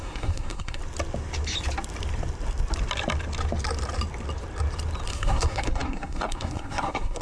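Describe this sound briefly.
Steady low rumble with many short, sharp clicks and taps scattered through it: small finches pecking and cracking seed in a clay dish on a wooden bird table.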